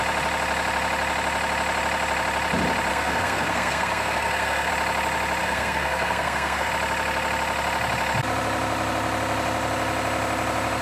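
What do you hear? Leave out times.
Engine of a track-mounted cable percussive drilling rig running steadily, driving its hydraulic system.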